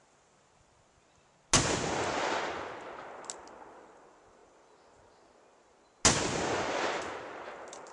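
Two shots from a Smith & Wesson 460 XVR magnum revolver, about four and a half seconds apart, each a sharp crack followed by a long echoing rumble that fades over two to three seconds.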